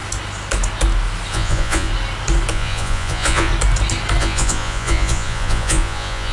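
Typing on a computer keyboard: a run of irregular keystroke clicks that begins about half a second in and stops about five and a half seconds in.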